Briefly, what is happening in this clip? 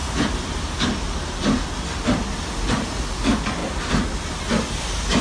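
Steam locomotive 46233 Duchess of Sutherland, an LMS Princess Coronation class Pacific, working at low speed.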